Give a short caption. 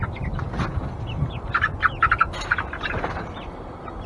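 Chickens calling in many short, repeated calls: chicks peeping and hens clucking.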